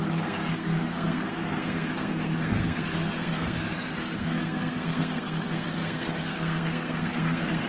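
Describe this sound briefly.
Beef pieces frying in hot sunflower oil and butter in a frying pan: a loud, steady sizzle as the raw pieces are laid in.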